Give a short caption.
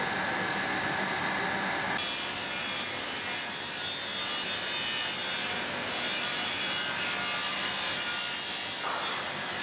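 Steady noise of woodworking factory machinery, with a continuous mechanical hum and whine.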